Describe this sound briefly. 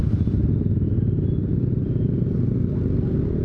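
Yamaha NMAX 155 scooter's single-cylinder engine running while riding, heard with a dense rumble of wind and road noise.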